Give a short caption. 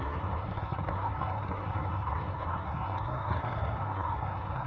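Motorcycle engine idling steadily at close range.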